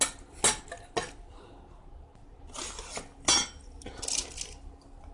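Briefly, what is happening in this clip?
Thin galvanized-iron track plates clinking and rattling against each other and the metal track as they are handled, in a series of irregular short metallic clinks.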